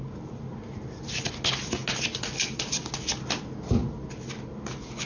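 Tarot deck being shuffled by hand: a run of quick, papery card clicks lasting a couple of seconds, then a single sharper tap about three and a half seconds in.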